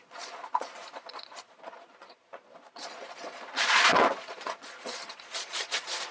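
Unboxing handling noise: cardboard box and plastic wrapping rustling as an electric unicycle is pulled out of its box. A loud scrape ending in a thud about four seconds in as the wheel comes out and is set down, then crinkling of the plastic bag around it.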